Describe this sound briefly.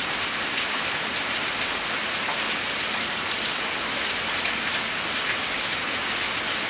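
Steady rain falling on wet pavement: a constant hiss with occasional louder drop ticks.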